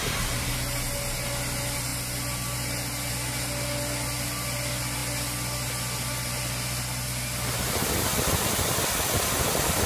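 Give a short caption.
High-pressure water jets blasting a ship's hull to strip barnacles and coatings: a loud, steady hiss, over an engine hum in some stretches. The sound changes abruptly several times.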